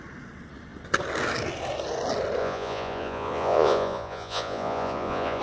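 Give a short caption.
Skateboard on a concrete bowl.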